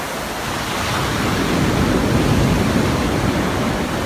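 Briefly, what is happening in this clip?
Surf washing up a sandy beach, a steady hiss that swells and fades as each wave runs in and draws back.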